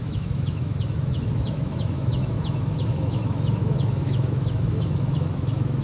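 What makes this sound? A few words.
insect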